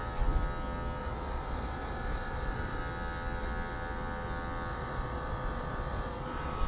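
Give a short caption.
Electric hair clipper with a half guard buzzing faintly and steadily as it cuts short hair, worked over the line of a fade to blend it out.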